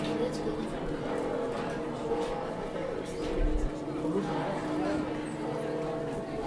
Old City of Jerusalem - Greek Orthodox Processional
Encountering a Greek Orthodox processional in the crowded market of the Old City of Jerusalem. A group of priests leading with staves pounding the ground, followed by a crowd of around 100 people as the bells toll from various churches.